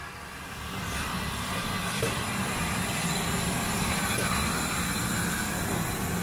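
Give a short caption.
Ex-GWR steam locomotive and its coaches passing slowly close by.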